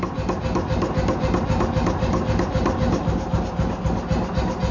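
Mechanical power hammer striking a red-hot wrought iron bar on its die: fast, even blows, several a second, over a faint steady machine hum.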